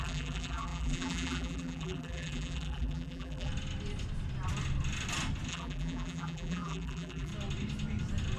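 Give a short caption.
Inside a 2007 MAN NL313 CNG city bus on the move: the gas engine's low drone and the Voith automatic gearbox.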